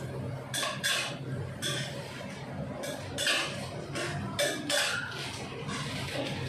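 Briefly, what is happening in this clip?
Metal spatula scraping and clanking against a wok in irregular strokes while long beans and tofu are stir-fried, over a steady low hum.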